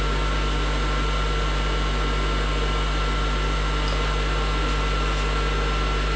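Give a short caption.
Steady mechanical hum, deep and unchanging, with a constant thin high whine above it.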